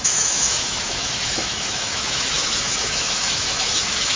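Kitchen faucet turned on about a quarter second in, its water running steadily onto canned chickpeas in a colander to rinse them.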